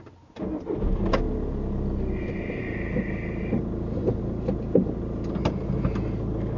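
A car engine is started about half a second in and then idles steadily from inside the cabin. Near the middle a high tone sounds for about a second and a half, and there are a few clicks.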